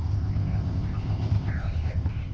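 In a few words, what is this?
car engine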